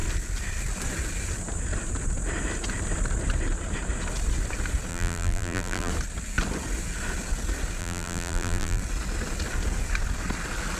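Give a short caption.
Mountain bike descending a dirt trail: steady wind noise on the microphone over tyre rumble and bike rattle, with a few sharp knocks.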